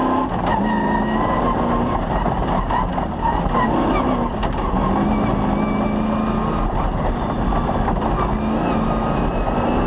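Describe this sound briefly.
Rally car's engine running hard and loud, its pitch rising and falling again and again with throttle and gear changes, over the constant noise of the car at speed.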